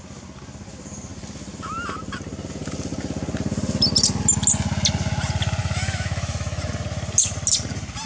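A motor engine passes by, growing louder from about one and a half seconds in and fading near the end. Long-tailed macaques give short high squeaks over it, the loudest about seven and a half seconds in.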